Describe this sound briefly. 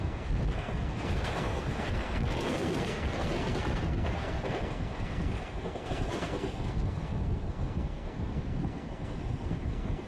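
Passenger train running at top speed, heard from aboard: a steady loud rush of wheels on rail and wind, with the clickety-clack of wheels over rail joints.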